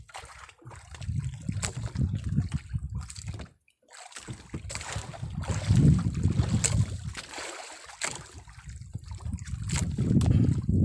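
Water splashing and sloshing against the side of a small boat in irregular surges, with scattered knocks and clicks from handling at the gunwale.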